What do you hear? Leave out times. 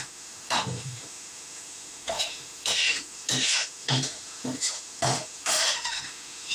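A spatula stirring and scraping a thick brown syrup in a steel wok.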